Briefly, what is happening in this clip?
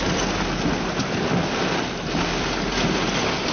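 Heavy rain drumming on a car's windshield and roof, heard from inside the moving car.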